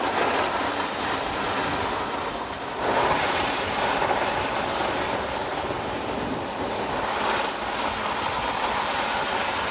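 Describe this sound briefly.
Car driving on a wet road: a steady rush of tyre and wind noise.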